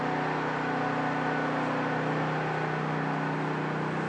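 A steady machine hum, a motor or fan running without change, with a low drone and an even hiss.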